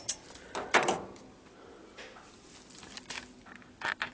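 A few sharp knocks and clicks from handling a refrigeration gauge manifold and its hoses, the loudest about a second in and a couple more near the end, with quiet between.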